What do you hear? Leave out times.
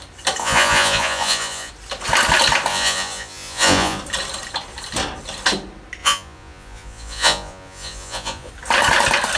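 Briggs & Stratton single-cylinder engine being cranked by hand with its recoil pull-starter, several pulls in a row with short gaps between, turning over without catching and running.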